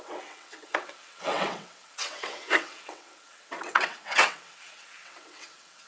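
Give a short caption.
A run of soft knocks, taps and scrapes from small kitchen utensils and containers. A silicone spatula scrapes meringue into a small cup, and a small jar of gel food colouring is picked up and handled.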